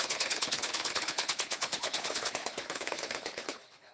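Kalashnikov-type assault rifle fired on full automatic into the air: one long continuous burst of about ten shots a second, which stops a little before the end, then another burst begins just at the end.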